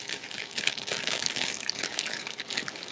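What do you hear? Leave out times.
Thin clear plastic toy bags crinkling, a dense crackle that keeps up without a break.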